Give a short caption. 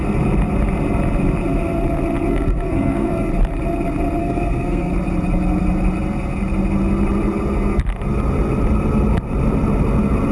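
Wind rushing over the camera microphone and the rolling noise of a Cube electric mountain bike descending a paved mountain road at speed. A hum slowly rises and falls in pitch, and there are a few brief knocks.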